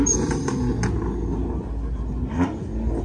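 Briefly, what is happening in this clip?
Car engine revving in repeated rises and falls over a steady low rumble, with a few sharp snaps scattered through.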